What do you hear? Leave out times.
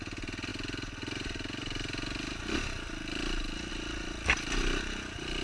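Dirt bike engine running, its revs rising and falling, with a few sharp knocks along the way.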